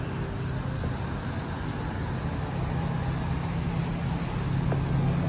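Steady rumble and hiss of distant road traffic, with a low hum growing louder near the end.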